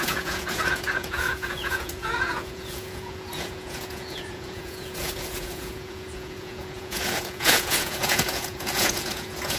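Plastic grocery packaging rustling and crinkling with knocks of bottles and items being handled, loudest in the last few seconds, over a steady hum.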